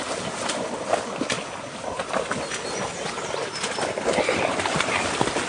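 Leaves and branches rustling and snapping as a person pushes through dense swamp brush on foot, with a few faint high chirps about halfway through.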